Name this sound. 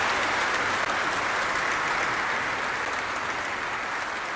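applause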